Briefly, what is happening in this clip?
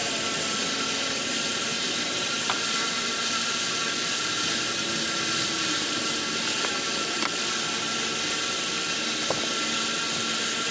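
Gloved hands wiping down a bare engine block.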